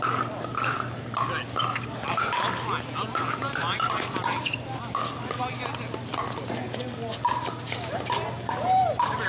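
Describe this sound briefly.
Irregular hollow pops of pickleball paddles striking plastic balls on the surrounding courts, overlapping one another, over indistinct chatter of players and spectators and a low steady hum.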